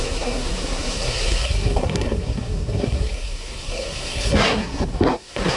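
Heavy wind buffeting the microphone at the open door of a skydiving jump plane, with rushing air in the cabin. It carries on as the jumper exits into freefall about four and a half to five and a half seconds in, with a few gusty surges and one brief sharp dip in level.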